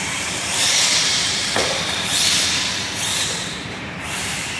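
Electric RC cars running on an indoor clay track, their tyres and drivetrains making hissing swells as they pass, with a single sharp knock a little under two seconds in.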